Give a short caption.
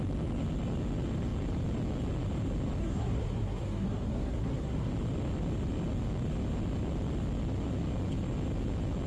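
Steady, loud cabin noise inside an Airbus A319-100 climbing after takeoff: a deep, even rumble of the jet engines and airflow, with a faint high steady whine above it.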